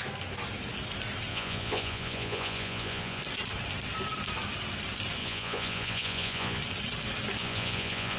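Tomato, onion, garlic and ginger frying in a non-stick pan: a faint, steady sizzle with scattered small crackles.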